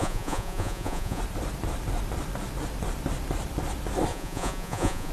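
Paintbrush working oil paint onto a canvas: faint, uneven scratchy strokes.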